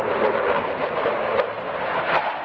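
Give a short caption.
Jet aircraft flying past at an air display, its engine noise a steady rushing sound.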